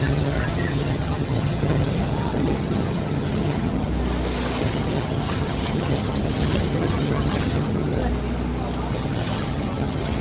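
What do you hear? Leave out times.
A boat's engine running with a steady low hum, under the rush of water wash and wind, with indistinct voices in the background.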